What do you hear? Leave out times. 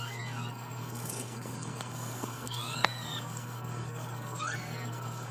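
Very young kittens mewing.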